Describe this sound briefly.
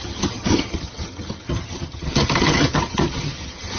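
Clear plastic wrapping crinkling and rustling inside a cardboard box as a foam figure is pulled out of it.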